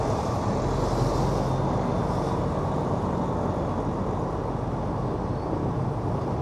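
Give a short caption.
Heavy diesel trucks, Mack prime movers among them, driving slowly past one after another.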